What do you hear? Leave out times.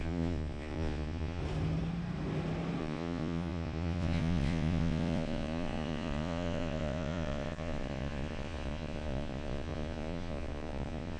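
Hong Kong double-deck tram running, heard from inside the driver's cab: a steady low rumble of the wheels on the street rails with scattered clicks over joints and points.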